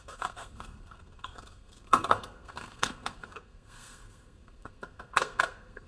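Scissors cutting open a paper seed packet, with the packet crinkling and a run of irregular sharp clicks and snips; the loudest clicks come about two seconds in and again near the end, with a brief rustle in between.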